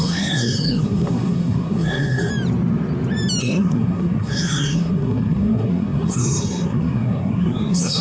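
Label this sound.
kitten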